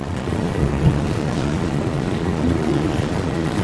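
Steady hiss and low hum of a courtroom microphone feed, with a faint knock about a second in.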